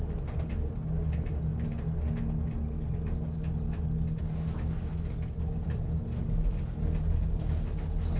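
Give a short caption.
Steady low rumble and hum of a gondola cabin travelling along its cable, heard from inside the cabin, with scattered light clicks and rattles.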